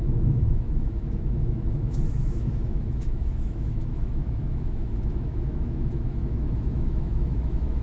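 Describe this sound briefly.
Steady low rumble of a car driving at highway speed, with road and engine noise heard from inside the cabin.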